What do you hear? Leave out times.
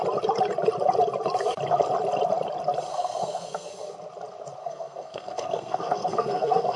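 Scuba diver breathing through a regulator.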